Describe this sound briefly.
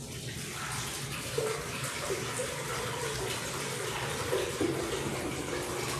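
Water poured in a steady stream from a pitcher into a bowl already holding water, splashing continuously.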